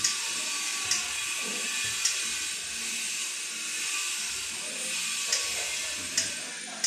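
Spark igniter on a gas oven's pilot burner clicking six times at uneven intervals over a steady hiss, as the pilot light is being lit.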